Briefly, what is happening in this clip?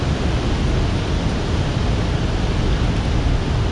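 Steady rushing of turbulent water below a dam spillway with its floodgates open and releasing, mixed with wind buffeting the microphone.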